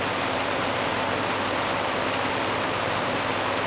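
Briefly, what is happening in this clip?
ECH Will paper sheeter running: a loud, steady machine noise from the paper web moving through the rotary slitter heads.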